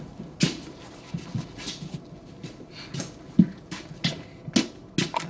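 Irregular rustling and handling noises, with a few soft knocks, of people moving about and handling small packets and clothing.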